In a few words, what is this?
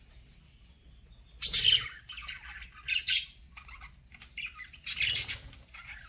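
budgerigar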